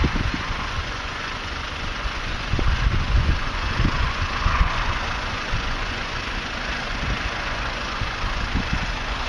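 Wind gusting across the microphone: irregular low rumbling buffets over a steady rushing hiss.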